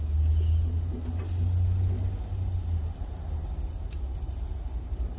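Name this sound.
barbecue grill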